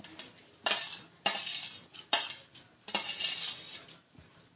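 Metal spoon scraping soaked moong dal off a stainless steel bowl into a cooking pot, in a run of about six or seven short scrapes with brief pauses between them.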